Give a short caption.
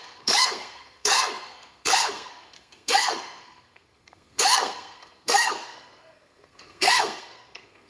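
Pneumatic air ratchet loosening the valve body bolts of a 4L60-E automatic transmission in short bursts, about ten of them, each falling in pitch as it spins down.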